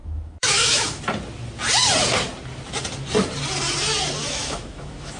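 Rustling of fabric curtains being moved, with light handling noises and a short squeak about one and a half seconds in. The sound cuts in suddenly a little under half a second in.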